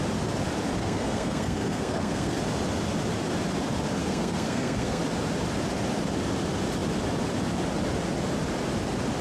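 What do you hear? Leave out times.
Steady rush of river water pouring over a low concrete weir and churning in the whitewater below.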